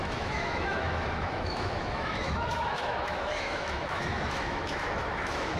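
Badminton rackets striking a shuttlecock during a doubles rally: a few sharp hits, several around the middle and more near the end, over continuous background chatter in a large echoing hall.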